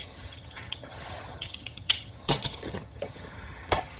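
A few light clicks and taps, the kind made by a phone being handled as it is carried, over a low steady hum.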